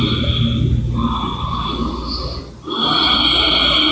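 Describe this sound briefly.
A person breathing slowly and audibly: long drawn breaths.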